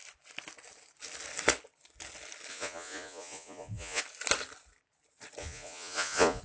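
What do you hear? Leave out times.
Bubble wrap and plastic packaging being crinkled and torn open by hand, in several bursts with short pauses between and a few sharper crackles.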